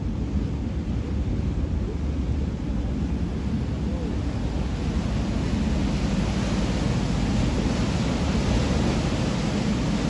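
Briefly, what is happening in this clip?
Steady low rumble of a tour boat under way, its engine and hull running beneath a broad noisy wash.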